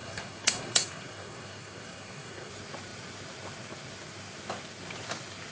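Gas hob burner being lit: the spark igniter clicks twice about half a second in, then only a faint steady background noise.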